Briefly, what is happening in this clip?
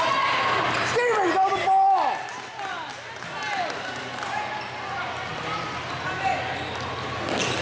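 Indoor futsal game in a large echoing hall: players and spectators shouting and calling, with the ball being kicked and bouncing on the wooden court.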